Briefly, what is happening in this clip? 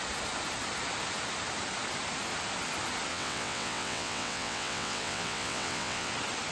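Small woodland stream running high after a rain storm, its water rushing and splashing down rock-ledge cascades in a steady, even rush.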